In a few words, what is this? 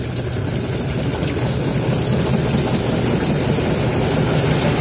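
washing machine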